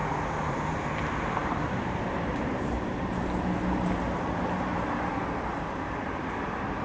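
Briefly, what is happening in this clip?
Street traffic.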